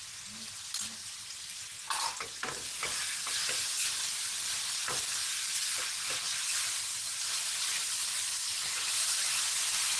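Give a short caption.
Mutton liver pieces sizzling in oil in a stainless steel pan over a medium gas flame, with small crackles and the scrape of a silicone spatula stirring them.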